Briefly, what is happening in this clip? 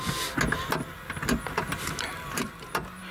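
Metal key blade probing inside the slot of a 2015+ Nissan Murano's plastic tailgate trim, making scattered light clicks and scrapes as it catches the spring-loaded manual trunk release, with the keys on the ring jingling.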